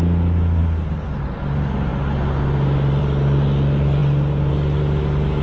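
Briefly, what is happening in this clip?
Heavy diesel truck engines running hard.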